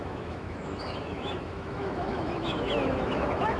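Domestic ducks quacking outdoors, with short calls coming more often from about a second in.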